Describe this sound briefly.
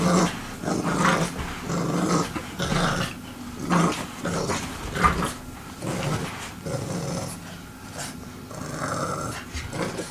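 English Bulldog puppy growling while tugging on a toy in a game of tug of war.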